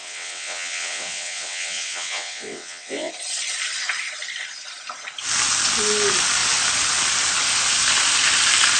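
Chicken breasts sizzling in a hot, oiled cast iron grill pan. The hiss is steady and fairly faint at first, then much louder from about five and a half seconds in.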